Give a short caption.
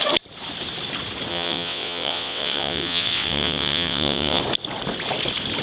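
Water rushing and lapping along the hull of a Hobie Tandem Island sailing kayak under sail, with wind on the microphone.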